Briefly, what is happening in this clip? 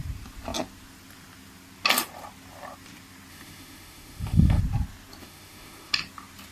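Small metal hand tools from a vape coil tool kit (tweezers, pliers, screwdrivers) being handled and set down on a wooden table: a few sharp clicks and clinks.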